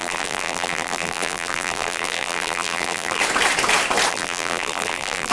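Audience applauding steadily with dense clapping, which dies away near the end.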